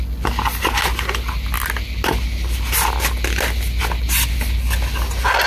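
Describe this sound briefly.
Packaging of a vape cartridge being handled at close range: scattered small clicks and taps.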